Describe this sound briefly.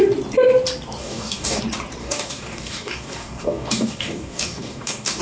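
Close-up eating sounds: fingers squishing chicken drumsticks in thick curry gravy, with wet smacking and chewing clicks throughout.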